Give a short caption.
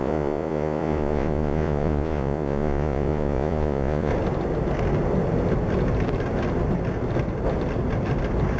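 New York City subway train (N line) running on the rails: a loud, steady rumble and rattle of wheels and car.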